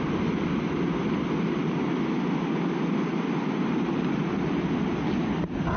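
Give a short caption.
Fast floodwater rushing over rocks in a swollen river: a steady, loud wash of water, with wind buffeting the microphone. The sound shifts abruptly a few times.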